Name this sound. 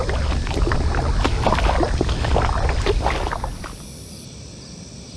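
water splashing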